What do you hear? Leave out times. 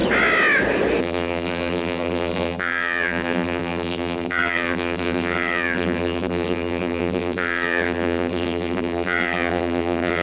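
Crows cawing, about eight short caws, singly and in pairs, over a faint steady hiss.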